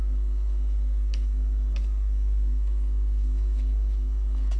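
A few scattered computer keyboard keystrokes over a steady low hum.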